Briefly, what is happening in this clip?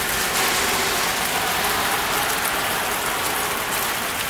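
Steady rain falling on a road and pavement, an even hiss with scattered drip ticks.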